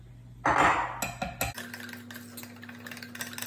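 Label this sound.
whisk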